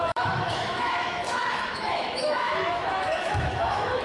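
Basketball game in a gym: many voices from the crowd and court echo in the large hall, with low thumps of the ball bouncing on the hardwood about half a second in and again near the end. The sound drops out for an instant near the start.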